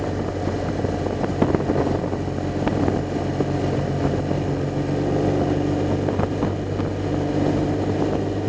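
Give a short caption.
BMW R 1200 GS boxer-twin engine running on the move, heard from a bike-mounted camera, with some wind noise. The engine note holds steady.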